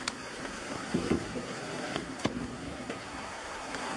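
Rain falling steadily in a downpour, with a few sharp knocks and clicks on top, a cluster about a second in and a couple more around halfway.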